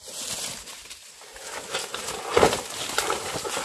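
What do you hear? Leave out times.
A few faint knocks.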